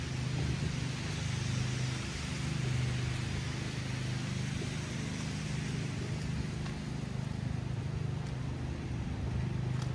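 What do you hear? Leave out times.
City street traffic, with a vehicle engine running at a steady low hum under a wash of road noise.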